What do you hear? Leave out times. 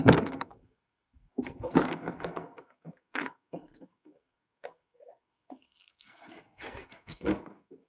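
A folded plastic kayak and its Velcro strap being handled as the strap is wrapped around the bundle.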